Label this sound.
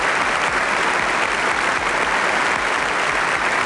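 audience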